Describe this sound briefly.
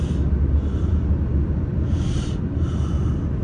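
Steady low road and engine rumble inside a moving car's cabin.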